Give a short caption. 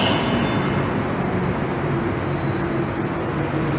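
A rail-transit train running past along the station platform and pulling out.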